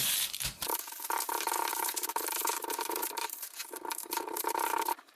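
Baking paper crinkling and rustling, with soft pats and scrapes, as hands press and shape a raw ground-beef patty on it. The sounds come irregularly and cut off just before the end.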